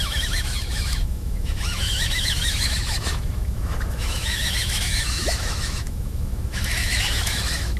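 A fishing reel cranked in spells while a hooked redfish is brought in: scratchy squeaking in runs of about a second and a half, with short pauses between them. Underneath is a steady low rumble of wind on the microphone.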